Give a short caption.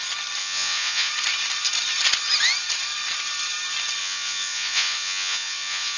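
A steady high-pitched buzz made of several thin tones.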